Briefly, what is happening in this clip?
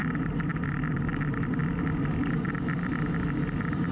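Steady wind and road noise on a bike-mounted action camera's microphone while riding, an unbroken loud rush with a low rumble.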